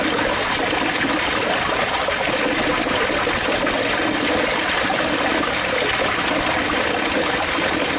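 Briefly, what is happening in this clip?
Running water trickling and flowing steadily, an even splashing rush with no breaks.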